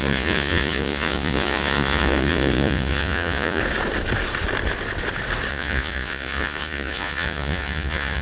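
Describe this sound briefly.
Skis sliding and scraping over packed, groomed snow at speed, mixed with wind buffeting the microphone.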